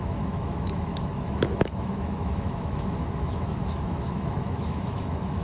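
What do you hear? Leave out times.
Steady drone of an airliner cabin, a constant hum of the aircraft's air and engine systems.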